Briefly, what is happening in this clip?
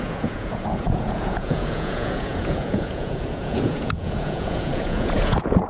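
Sea water splashing around an action camera, with wind on its microphone.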